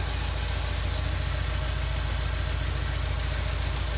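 A 2008 Honda Civic's four-cylinder engine idling steadily as a low, even hum.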